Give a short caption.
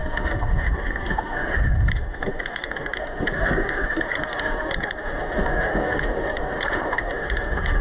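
Underwater noise picked up by a camera in a waterproof housing.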